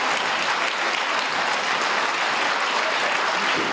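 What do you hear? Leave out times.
Theatre audience applauding steadily: dense, even clapping from a full house at the curtain call.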